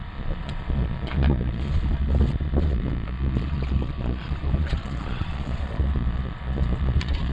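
Wind buffeting the microphone in a loud, gusting rumble, broken by a few sharp knocks and clicks.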